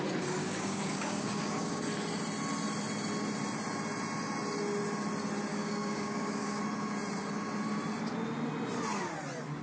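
A 2005 flatbed tow truck's hydraulics working the tilted bed: a steady mechanical whine with a hiss over the running engine, the hiss cutting off near the end.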